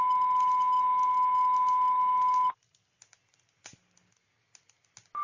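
Fire dispatch alert tones over the radio: a loud steady tone that cuts off about two and a half seconds in, then near silence with faint clicks, then near the end a two-tone page, a short tone stepping up to a higher held tone.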